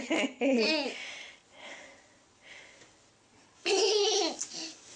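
A young child laughing and squealing in bursts, a run of laughs at the start and another loud burst about three and a half seconds in.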